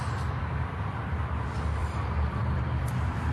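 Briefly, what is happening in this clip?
A motor vehicle's engine running at idle.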